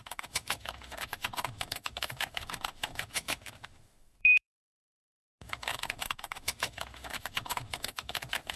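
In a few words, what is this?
keyboard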